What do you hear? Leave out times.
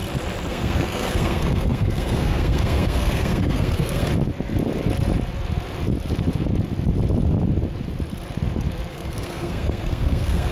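Wind buffeting the microphone of a camera riding on a moving bicycle: a loud, gusty low rumble that rises and falls throughout.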